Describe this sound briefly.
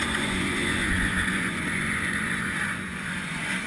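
Honda 250R dirt bike engine heard from on board, revving up and falling back again and again as the rider throttles and shifts through the turns and climbs of a motocross track.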